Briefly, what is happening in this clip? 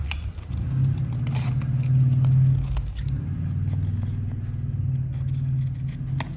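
Scissors snipping through coloured paper in scattered short cuts.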